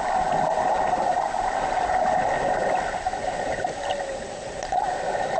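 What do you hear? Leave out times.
Underwater ambience picked up by a submerged camera.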